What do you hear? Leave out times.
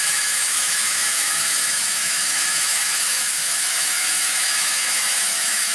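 Vertical band sawmill running and sawing lengthwise through a timber log: a steady, high hiss.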